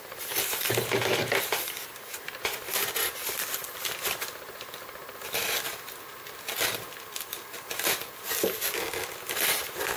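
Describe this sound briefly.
Styrofoam shipping case and paper packaging being handled.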